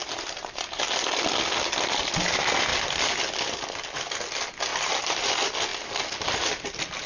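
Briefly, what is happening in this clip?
A clear plastic packaging bag crinkling and rustling as it is handled and opened, with scattered sharp crackles.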